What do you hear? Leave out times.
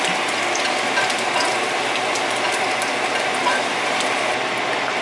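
Pork belly sizzling in a frying pan: a steady hiss dotted with small crackles and pops.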